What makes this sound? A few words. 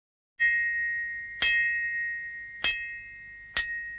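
chime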